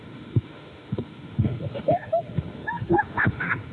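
A soccer ball being juggled on foot: a string of short, dull low thumps at uneven intervals, roughly one every half second, as the ball is kicked up.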